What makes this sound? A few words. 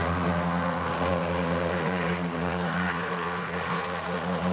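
airship engine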